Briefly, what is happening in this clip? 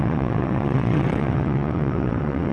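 Steady street traffic: engines and tyres of passing cars and motorcycles.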